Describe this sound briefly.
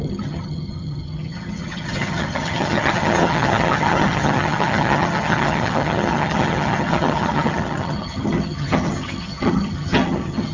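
LG WT7800 top-load washer in the wash phase of a tub clean cycle: water churning in the full tub under a steady motor hum.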